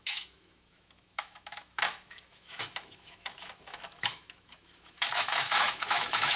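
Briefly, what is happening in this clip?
Clicking and clattering of a hand screwdriver on screws and plastic projector parts being handled and lifted out during a teardown.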